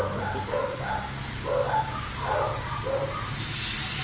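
A dog barking repeatedly in short yaps, over a steady low hum.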